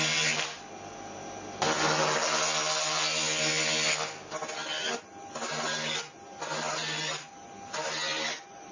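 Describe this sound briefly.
Laser rust cleaner firing on a rusty steel threaded screw: a hissing, buzzing burn of the rust.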